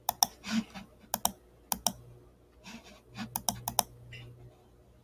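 Computer mouse button clicking: about half a dozen quick clicks at irregular intervals, each a close pair of press and release.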